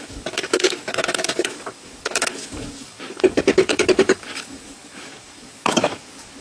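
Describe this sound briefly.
Metal hand tools clinking and knocking on engine parts while pistons and connecting rods are fitted into a VAZ 2111 block. The knocks are irregular, with a few quick rattling runs of clicks.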